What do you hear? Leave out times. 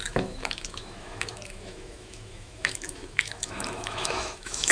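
Close-miked wet chewing and mouth smacking of a person eating mutton curry with pulao by hand, with fingers squishing rice into the gravy.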